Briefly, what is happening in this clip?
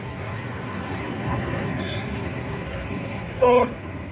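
Street ambience of traffic noise with people's voices in the background.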